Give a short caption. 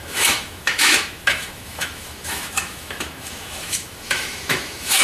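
Spreader scraping and tapping on a mixing board as two-part glazing putty is mixed with its hardener: scattered short scrapes and clicks.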